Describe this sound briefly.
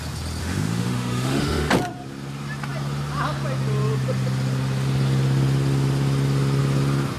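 Nissan Grand Livina's 1.5-litre four-cylinder engine running, its speed rising and falling several times as it is revved.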